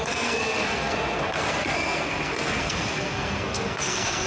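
Badminton doubles rally: four sharp racket strikes on the shuttlecock, roughly a second apart, with short high squeaks from court shoes on the floor between them.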